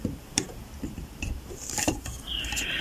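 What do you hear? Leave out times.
Scattered light clicks and taps.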